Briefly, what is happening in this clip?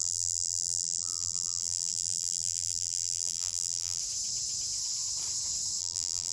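Steady, high-pitched chorus of insects droning without a break.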